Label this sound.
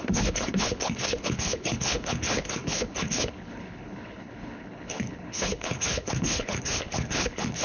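balloon pump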